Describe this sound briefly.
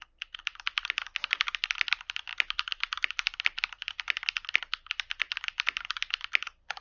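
Continuous fast typing on a Tofu65 mechanical keyboard fitted with Zaku switches lubed with 205g0 and GPL 106, an aluminum plate, lubed screw-in stabilizers and GMK doubleshot ABS keycaps.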